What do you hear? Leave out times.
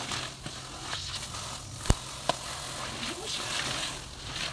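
A wet carpet is rolled up by hand on a tiled floor, with irregular crackling, scuffing and squelching and a few sharp clicks over a steady low hum.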